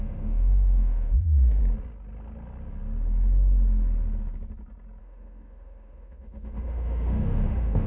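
JL Audio 10W7 subwoofer playing a deep bass test track, loud low bass swelling and fading every couple of seconds. It drops lower about four and a half seconds in, and a fuller, denser bass comes back near the end.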